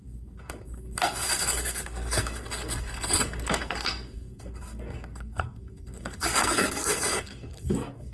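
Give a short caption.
Cardboard-backed plastic blister pack of a die-cast toy truck being torn open and handled: irregular rips, crinkles and sharp clicks, with a few longer stretches of tearing.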